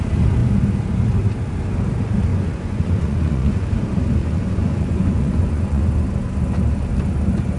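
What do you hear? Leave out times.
Cabin noise of a small propeller plane landing.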